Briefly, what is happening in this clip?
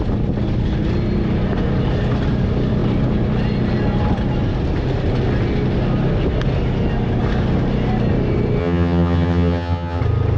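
Polaris RZR side-by-side's engine running steadily while driving along a dirt track.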